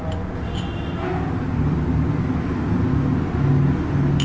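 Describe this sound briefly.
Hands packing damp rice flour (puttu powder) into a glass: a few light clicks and taps over a steady low hum.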